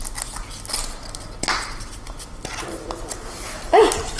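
Small plastic clicks and rustles as fingers twist and pry apart the yellow plastic capsule from a Kinder Surprise egg, with one sharp click a little under one and a half seconds in. A brief high vocal sound about three and a half seconds in is the loudest moment, followed by a couple more clicks.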